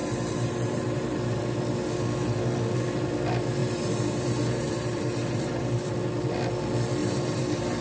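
Lathe running steadily with a turning tool cutting a spinning glitter resin pen blank: a steady motor hum under the continuous scraping hiss of the cut.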